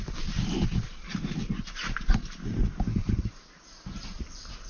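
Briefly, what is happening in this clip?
A dog eating chapati.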